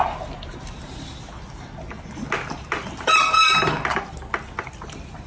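American Bully dog eating from a metal food bowl: wet chewing, licking and small clicks of teeth and food against the bowl. There is a brief squeak about three seconds in.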